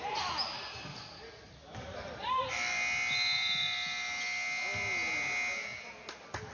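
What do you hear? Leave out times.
Gym basketball play: a basketball bouncing on the hardwood and people calling out, with a hall echo.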